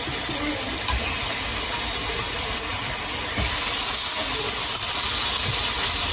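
Chicken drumsticks sizzling in a pan, a steady hiss. About three and a half seconds in, a louder, brighter hiss starts and carries on.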